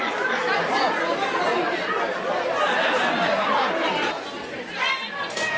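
Many voices talking and calling over one another in a jumble of chatter, with no single speaker standing out.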